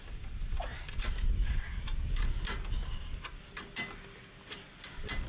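Ball joint press being tightened to force a new lower ball joint into a Jeep Wrangler JK steering knuckle. Sharp metallic clicks, the loudest about every second and a half, over a low rumble.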